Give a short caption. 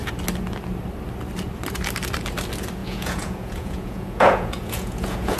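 Small clear plastic accessory bags crinkling as they are handled, with faint scattered clicks.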